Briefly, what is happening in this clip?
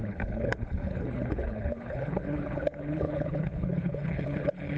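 Underwater sound beside a sailing schooner's hull as it moves at about 2.5 knots: water rushing past the submerged camera, with a low hum that wavers slowly in pitch throughout.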